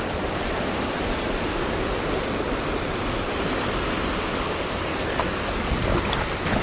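Shallow river water running steadily over rocks and riffles. A few light clicks come in over it near the end.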